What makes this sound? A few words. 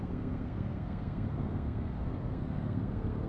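traffic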